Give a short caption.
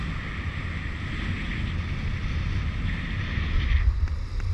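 Steady rush of wind over the microphone of a paraglider pilot in flight, with a low buffeting rumble under a hiss.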